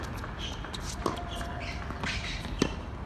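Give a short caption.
Tennis ball struck by rackets and bouncing on the court, sharp hits at irregular intervals through a rally, with a few short shouts from voices.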